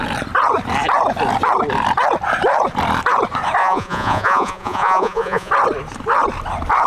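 Pit bull-type dog barking rapidly and repeatedly while lunging on the leash at a decoy in a bite suit, about two to three barks a second. It is alert barking, the dog being worked up before it is sent in for the bite.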